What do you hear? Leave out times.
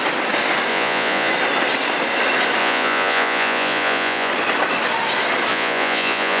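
Double-stack intermodal freight train rolling past at speed: a steady rush of steel wheels on rail, with an irregular rattling clatter from the cars.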